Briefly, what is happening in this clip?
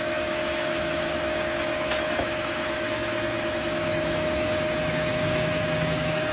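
Wood lathe running steadily with a constant whine and hum, spinning a burl and epoxy resin platter.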